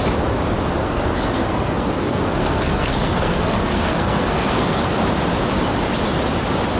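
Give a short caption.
Steady wind rushing through trees, with faint, short, high bird chirps scattered throughout.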